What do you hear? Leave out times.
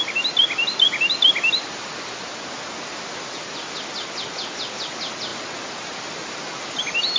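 River water pouring over a low dam's weir into rapids, a steady rush.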